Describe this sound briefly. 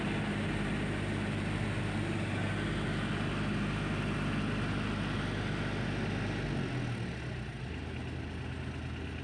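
Caterpillar 303C mini excavator's diesel engine running steadily. It eases off for a while.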